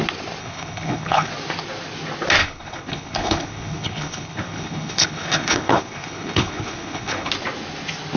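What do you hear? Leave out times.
Scattered metallic clicks and taps from a brass Kwikset lock cylinder being handled and turned over in the hands.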